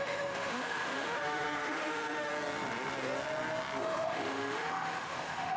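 Trail motorcycle engines revving hard, the pitch rising, holding and dropping again and again, with more than one engine heard at times.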